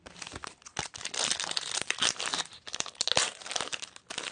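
A trading card pack's wrapper being torn open and crinkled by hand, a dense crackling that starts about a quarter second in and goes on with brief pauses.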